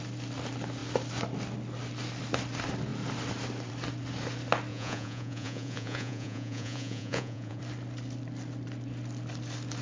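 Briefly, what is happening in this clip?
Plastic bubble wrap crinkling and rustling as it is handled and pulled off a box.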